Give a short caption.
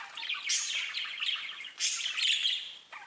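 Pet budgerigars chattering and warbling without pause: a dense stream of scratchy chatter, dotted with frequent short, high chirps.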